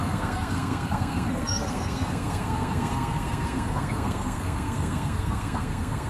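Steady low rumble of city street traffic with no single vehicle standing out.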